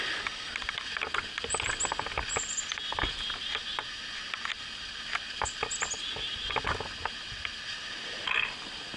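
Small fatwood fire crackling, with many sharp irregular snaps and one louder burst near the end. A few short, high, falling bird chirps come through.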